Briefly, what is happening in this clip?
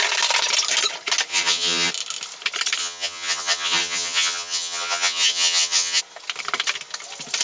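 Irregular light scraping and clicking.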